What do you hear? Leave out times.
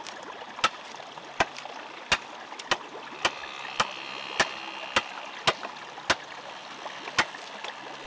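Bamboo waterwheel turning in running water.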